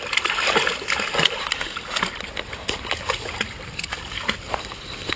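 Small shallow stream running, with scattered light splashes and clicks and one sharper click about a second in.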